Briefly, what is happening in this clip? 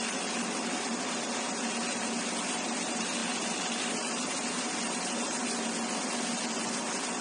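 Double-head CNC laser cutting machine running while it cuts MDF: a steady rushing noise of its air assist and exhaust fan, with a faint steady whine underneath.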